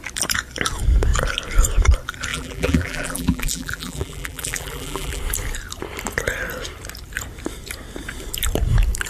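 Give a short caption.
Close-miked ASMR mouth sounds: irregular wet clicks and smacks like slow chewing. Several low thumps come through.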